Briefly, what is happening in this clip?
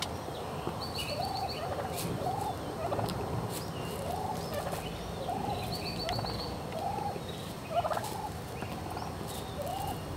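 Wild hen turkeys calling at a decoy.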